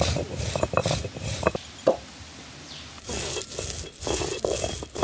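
Stone roller working turmeric and red chillies on a granite grinding slab: a run of short sharp knocks as the stone crushes the pieces, then, after a brief pause, rasping back-and-forth grinding strokes about twice a second.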